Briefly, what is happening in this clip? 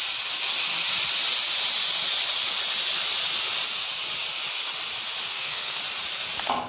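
Stovetop pressure cooker whistling.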